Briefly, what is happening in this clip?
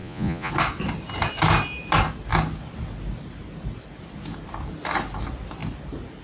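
Small screwdriver working the hard-drive screws in a laptop's plastic chassis: a scatter of light clicks and scrapes.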